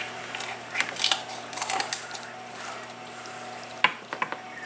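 Kitchen shears cutting the backbone out of a raw whole chicken: a run of irregular sharp snips and cracks as the blades bite through bone and cartilage, with a short pause in the middle.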